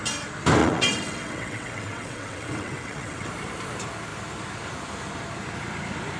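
Three sharp metallic clinks of a wrench knocking against metal in the first second, the last one ringing briefly, as the throttle body is bolted back onto the intake manifold; a steady background noise runs underneath.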